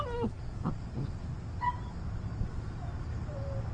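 Puppies at play over a chew bone: one puppy gives a high whining yelp that rises and bends in pitch right at the start, followed by a few shorter, fainter squeaky yips.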